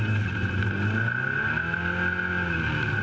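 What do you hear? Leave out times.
Trophylite off-road race truck's engine under hard driving, its pitch climbing and falling again and again with throttle and shifts over dirt.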